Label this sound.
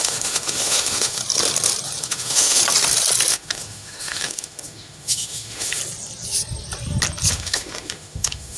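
rustling leaves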